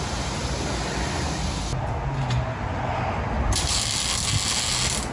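Tool work on a car's exhaust as a new exhaust tip is fitted and fastened: a ratcheting mechanical sound, with a loud hissing rush about three and a half seconds in that lasts over a second.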